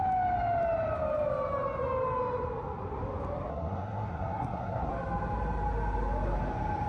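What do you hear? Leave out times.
Police car siren wailing with a slow rise and fall.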